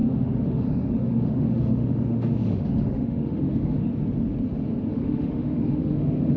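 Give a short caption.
1999 Mustang GT's 4.6-litre V8, with short-tube headers, stage 2 cams, an H-pipe, no catalytic converters and stock mufflers, heard from inside the cabin under way.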